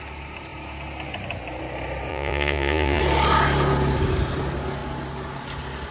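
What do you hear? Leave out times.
A motor vehicle passes close by.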